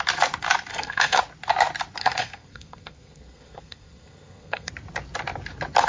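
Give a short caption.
Small clicks and rattles of diecast metal model cars being handled, coming in irregular clusters.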